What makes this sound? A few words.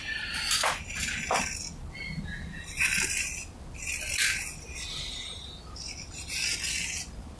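hand rubbing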